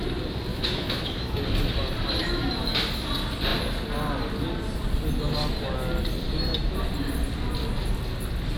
National Chi Nan University, 埔里鎮 - In the school's Square
In the school's Square